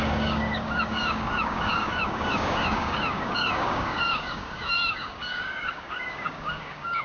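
A flock of birds calling: short calls repeated about three times a second over a soft steady hiss, all fading gradually.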